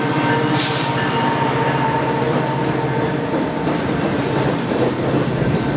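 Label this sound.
locomotive bell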